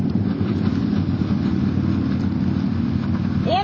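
Engine running steadily with an even, low drone.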